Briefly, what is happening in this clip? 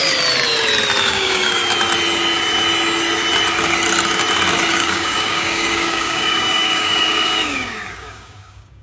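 Electric hand mixer whipping cream and sugar in a glass bowl, its motor whining steadily.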